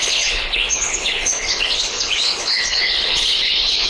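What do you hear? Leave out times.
Dense, rapid high-pitched chirping and twittering of songbirds, many short notes overlapping.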